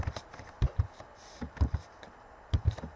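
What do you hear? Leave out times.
Computer keyboard being typed on: about a dozen separate keystrokes, each a sharp tap, in an irregular rhythm.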